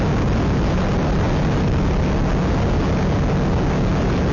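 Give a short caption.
Kawasaki Versys 650 motorcycle's parallel-twin engine running at a steady cruise under heavy wind rush on the handlebar-mounted camera.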